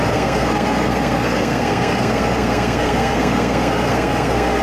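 Steady engine and airflow noise of an aircraft on final approach, heard from inside the aircraft, with a steady mid-pitched hum running through it.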